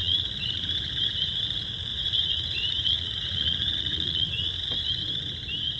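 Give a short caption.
Evening chorus of frogs.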